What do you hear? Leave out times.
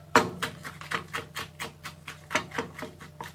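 Wooden pestle pounding papaya salad in a wooden mortar, with a spatula turning the mix.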